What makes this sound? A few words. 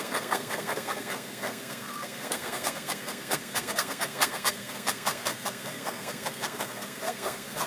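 paintbrush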